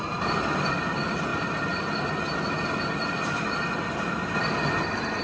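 An old W&B vertical turret lathe cutting a large metal pulley blank, the tool on the turning workpiece making a continuous grinding noise with several steady high-pitched tones over it. It grows a little louder about half a second in.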